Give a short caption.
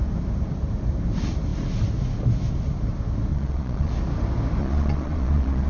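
Steady low road and tyre rumble heard inside the cabin of a Fiat 500e electric car driving at speed, with no engine note.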